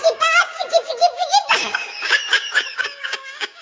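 A person laughing hard in rapid, high-pitched bursts, trailing off near the end.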